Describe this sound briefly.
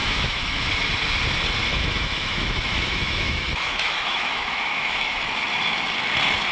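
Wind rushing over the microphone of a camera carried by a downhill inline skater, mixed with the roll of inline skate wheels on asphalt at speed.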